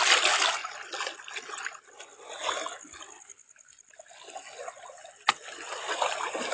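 Small wind-driven waves lapping and trickling over a pebble shore, faint and irregular, swelling and fading a few times. A single sharp click about five and a half seconds in.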